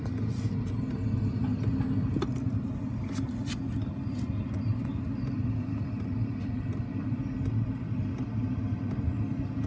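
A 5 kW Chinese diesel air heater, burning a half-and-half mix of diesel and cooking oil, running with a steady low rumble from its burner and fan. A few light clicks come in the first few seconds.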